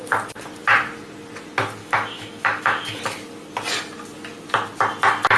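Kitchen knife chopping soft roasted aubergine flesh on a wooden chopping board: irregular knocks of the blade against the board, about a dozen, coming quicker near the end.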